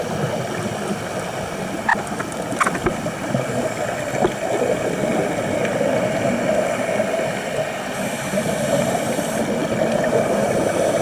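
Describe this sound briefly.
Underwater recording of a scuba diver breathing through a regulator: a brief hiss on each inhale.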